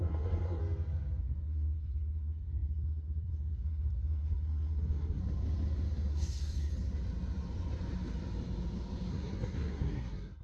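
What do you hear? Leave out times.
A CSX diesel freight locomotive sounds its multi-note air horn in a series of long and short blasts as it approaches a grade crossing, the usual crossing warning. Under the horn the low engine and wheel rumble grows louder.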